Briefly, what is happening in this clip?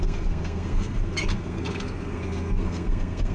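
Massey Ferguson 6485 tractor engine running steadily, heard from inside the closed cab, with the forage harvester running close alongside. Many short sharp knocks and rattles come through over the engine.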